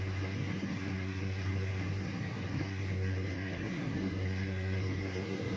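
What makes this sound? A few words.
combine harvester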